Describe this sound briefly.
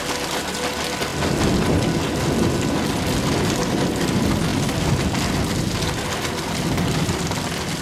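Heavy rain pouring steadily.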